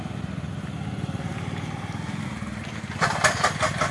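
Motorcycle engine running steadily at low speed while pulling a small two-wheeled crane trailer. About three seconds in comes a quick run of six or so sharp rattling knocks, lasting about a second.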